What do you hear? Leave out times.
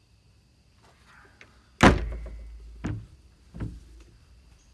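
Footsteps on a leaf-littered forest path under the steady chirring of crickets.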